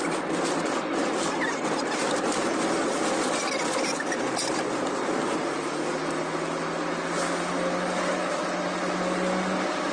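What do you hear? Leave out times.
Car engine running on the move, heard from inside the cabin along with road noise; the engine's pitch holds steady.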